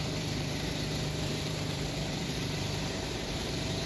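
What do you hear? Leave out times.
The two engines of a motor banca, a 22 hp Esike E-383 main engine and a 12 hp Super Kama with reduction drive, running together under way. It is a loud, steady engine note with a strong low tone that holds unchanged, over the rush of water along the hull.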